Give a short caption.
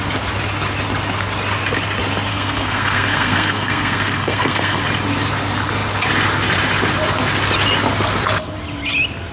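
G scale model electric railcar running past close by: a steady motor hum with its wheels clicking over the track.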